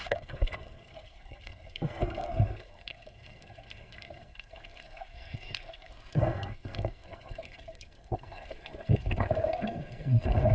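Water sloshing and gurgling around an underwater camera, muffled, swelling in surges every few seconds.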